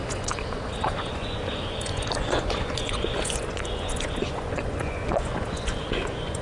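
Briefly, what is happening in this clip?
Hand-eating sounds.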